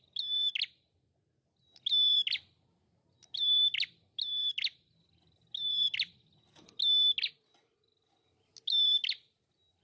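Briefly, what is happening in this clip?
A caged prenjak kepala merah, a small grey songbird with a rufous head, calling.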